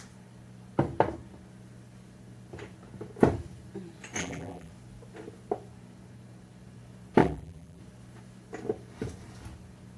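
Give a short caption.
Plastic spice shaker and bottles being handled: about a dozen scattered clicks and knocks, with a steady low hum underneath.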